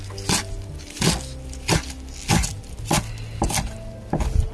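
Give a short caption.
Kitchen knife chopping spinach on a wooden cutting board.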